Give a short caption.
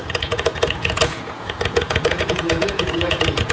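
Fast typing on a Planck mechanical keyboard with Cherry MX Brown switches.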